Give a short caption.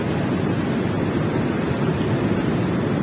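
Water rushing steadily in a cave: an even, unbroken noise, fullest in the low-middle range.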